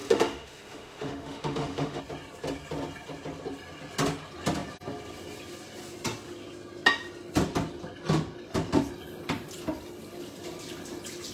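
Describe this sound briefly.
Washing up at a kitchen sink: dishes and pans clattering and knocking under a running tap.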